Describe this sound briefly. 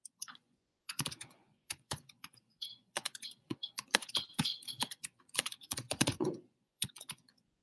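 Typing on a computer keyboard: short runs of quick key clicks with pauses between them.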